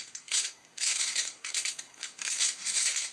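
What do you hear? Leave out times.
Rubik's cube being turned at speed: dense, rapid plastic clicking and clattering of the layers in quick clusters.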